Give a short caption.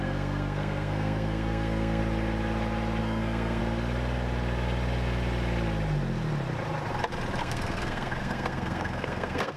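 Tractor engine heard from inside the cab.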